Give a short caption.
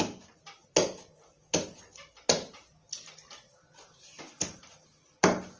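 A wooden pestle pounding fufu in a wooden mortar by one person.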